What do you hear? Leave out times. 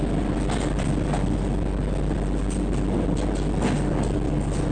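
Steady low rumble of a train running, heard from on board, with occasional clicks.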